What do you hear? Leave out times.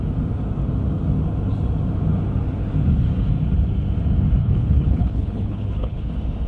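A car driving along a highway: steady, loud low rumble of road and engine noise.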